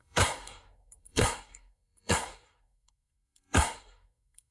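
Five pistol shots from an HK P30SK, spaced roughly a second apart with a slightly longer pause before the fourth. Each is a sharp crack with a short echo.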